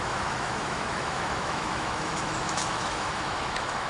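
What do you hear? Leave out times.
VRE MotivePower MP36PH-3C diesel locomotive approaching with its commuter train, a steady low rumble.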